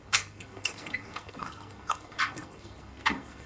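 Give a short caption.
Close-up eating sounds from two people eating fish in soup by hand: chewing, lip smacks and finger-sucking, heard as a steady scatter of irregular sharp clicks.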